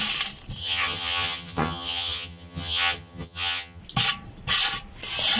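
Hands rubbing and mixing a dry panjeeri mix of flour, coconut and chopped dry fruit in a steel pot: a gritty scraping rustle in repeated strokes, with a few sharp clicks.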